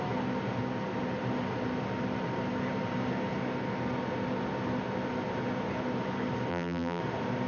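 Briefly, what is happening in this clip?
Cabin noise inside an MD-82 airliner climbing after takeoff: its rear-mounted Pratt & Whitney JT8D turbofans running steadily at climb thrust, with rushing air and a few steady hum tones.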